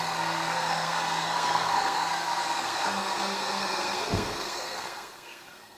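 Steady rushing noise from a television's speaker, with a low hum through the first half and a brief low thump about four and a half seconds in, fading away near the end.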